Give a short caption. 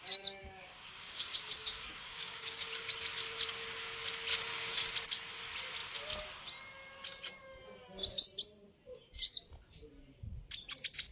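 Van Hasselt's sunbird calling.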